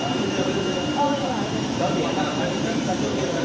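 Steady rushing machine hum of an auto-feed flatbed cutting table at work, with a thin, high, steady whine over it.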